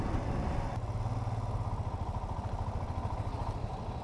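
Motorcycle engine running steadily with a fast, even exhaust beat.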